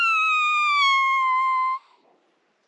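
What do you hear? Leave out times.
Sika stag call.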